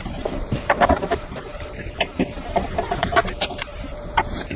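Irregular light clicks and knocks as a wooden basket track and its bolts are handled and fitted against a wooden changing-table frame.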